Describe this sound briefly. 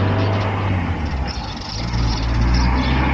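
Small songbirds chirping, with several short rapid trills.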